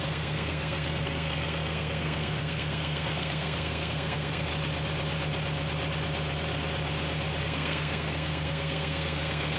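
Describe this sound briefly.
Mitsubishi Fuso bus's 6D16 six-cylinder diesel engine running steadily as the bus drives along, heard from inside the cabin near the driver.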